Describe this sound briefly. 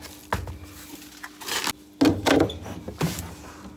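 Laundry being loaded by hand into a top-loading washing machine: scattered knocks and thuds of handling.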